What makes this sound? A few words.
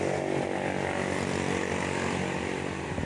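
aircraft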